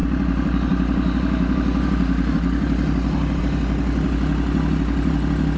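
Yamaha YZF-R1's inline-four engine running at a low, steady idle as the bike rolls slowly. The engine is switched off near the end.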